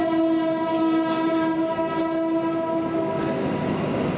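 Model diesel locomotive's sound-decoder horn: one long steady blast of about three seconds, over the running noise of the model train on the track.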